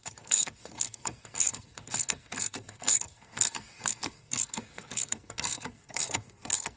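3/8-inch ratchet clicking as it is worked back and forth, about two or three sharp clicks a second, snugging down the nuts of a new brake master cylinder.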